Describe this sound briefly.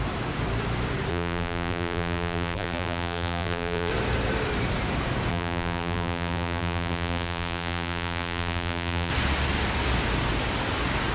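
Car driving along a city street, heard from inside the car: steady tyre and road noise with a low engine rumble.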